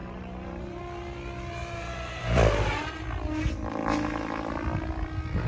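Banshee 850 radio-controlled helicopter flying aerobatics: the rotor and drive whine climbs in pitch, then falls and climbs again as it manoeuvres. About two and a half seconds in there is a loud rushing burst, with a smaller one about a second later.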